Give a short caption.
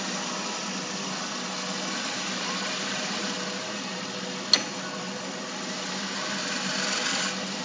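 Wood lathe running with a gouge cutting the thin wall of a spinning wooden goblet: a steady motor hum under a hissing cut that swells several times as the tool takes passes.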